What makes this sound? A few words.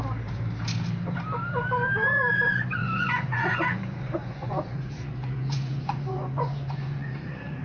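chicken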